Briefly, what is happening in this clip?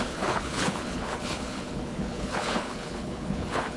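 Rustling and soft scuffs of a sneaker being pulled on by its heel tab and feet shifting on carpet, irregular short strokes over a steady hiss.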